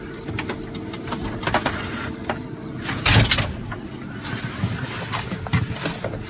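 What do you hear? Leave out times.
A person climbing out of a tractor cab: a steady low hum.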